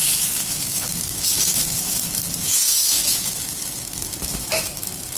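Cheela batter sizzling on a hot, oil-greased iron tawa, with two brief louder bursts of sizzle in the first half as a ladle spreads it. The sizzle dies down gradually after that.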